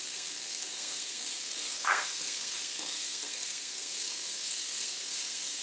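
Garlic, red onions, white beech mushrooms and Kalamata olives sizzling steadily in hot olive oil in a wok while being stirred with a wooden spoon. One brief, louder knock about two seconds in.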